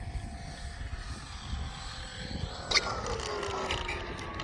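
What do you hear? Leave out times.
Gusty wind buffeting the microphone in a low, uneven rumble. Under it a faint whine slowly falls in pitch.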